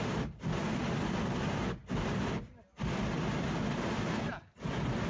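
Hot air balloon's propane burner firing in repeated blasts, about five in all: loud, steady rushing flame noise, each blast lasting a second or two, with brief cut-offs between them.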